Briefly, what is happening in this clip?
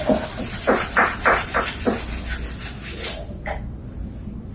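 Sandpaper rubbing on wood by hand in runs of quick strokes, broken by four short, loud bursts of hissing air.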